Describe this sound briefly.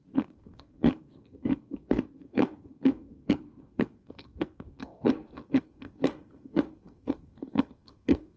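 Close-up chewing of crunchy, powdery edible clay (peschanka).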